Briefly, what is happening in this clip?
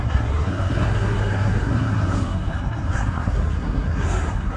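Motorcycle engine running at low speed as the bike rolls off and rides slowly, picked up by a camera mounted on the handlebars.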